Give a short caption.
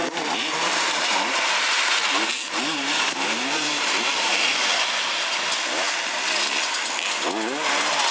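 Several dirt-track racing motorcycle engines running hard, their pitch rising and falling as the bikes accelerate and ease off, with spells of engines held at steady high revs.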